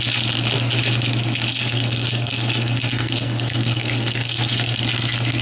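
Plastic packaging crinkling and crackling in the hands as a small vape tank is unwrapped, in quick irregular bursts, over a steady low hum.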